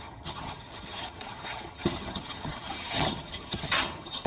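White packing sheet rustling and the cardboard box being handled as a small welding machine is unpacked: irregular scuffs, crinkles and light knocks, the loudest about four seconds in.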